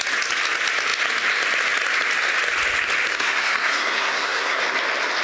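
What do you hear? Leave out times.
Audience applauding.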